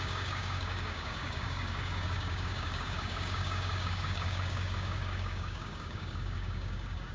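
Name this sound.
diesel engine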